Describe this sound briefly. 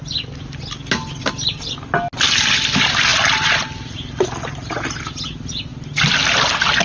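Water splashing and trickling in a stainless steel bowl as a piece of raw beef is rubbed and rinsed by hand.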